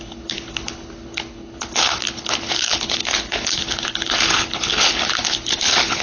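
Shiny foil wrapper of a basketball trading-card pack crinkling as it is torn open by hand. The crackling starts about one and a half seconds in and goes on as a busy run of sharp crinkles.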